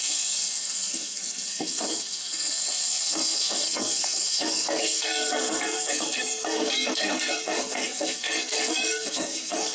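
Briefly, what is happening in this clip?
Crushed garlic, curry leaves and cumin sizzling in hot oil in a steel pan as the tempering is fried, with a perforated steel spatula scraping and clinking against the pan as it is stirred.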